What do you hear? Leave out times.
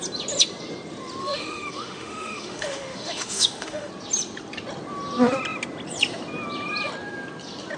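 Outdoor ambience: short, rising and falling bird chirps and scattered sharp clicks over a steady background hiss.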